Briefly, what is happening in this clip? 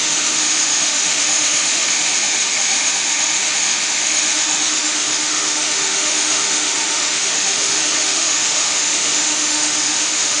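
Halm Jet envelope offset printing press running: a loud, steady mechanical whirr and hiss, with a faint hum that comes and goes.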